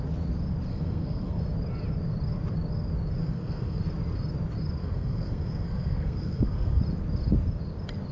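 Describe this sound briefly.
Crickets chirping in a steady, high, evenly pulsing trill, over a continuous low rumble.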